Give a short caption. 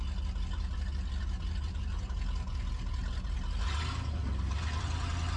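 The carbureted engine of a 1985 Ford F-250 off-road race truck running steadily as the truck is driven.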